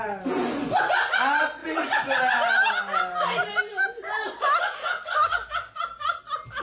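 A group of people laughing together, the laughter breaking into short rapid chuckles in the second half. A brief hiss comes about half a second in.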